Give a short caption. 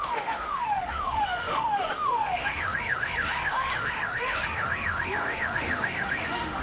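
Emergency vehicle sirens, more than one at once.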